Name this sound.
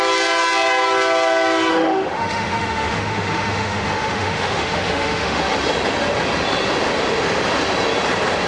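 freight train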